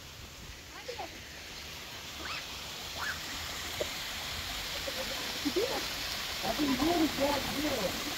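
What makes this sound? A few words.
waterfall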